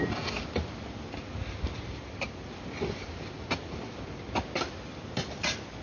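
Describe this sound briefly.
Irregular sharp clicks and knocks of a small hand tool digging and chipping into packed clay soil.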